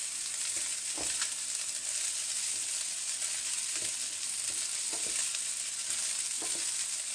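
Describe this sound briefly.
Egg fried rice sizzling in a nonstick frying pan while a wooden spatula stirs and turns it, with irregular light knocks and scrapes of the spatula against the pan.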